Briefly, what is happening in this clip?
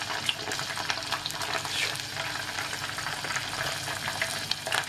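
Cicadas deep-frying in a pot of oil.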